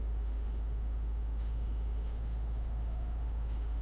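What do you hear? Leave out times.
Route bus heard from inside the cabin while driving: steady engine drone and road rumble.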